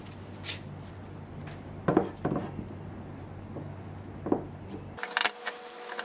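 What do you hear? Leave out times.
Wooden knife handle scales and metal clamps being handled and set on a wooden workbench: scattered knocks and clicks.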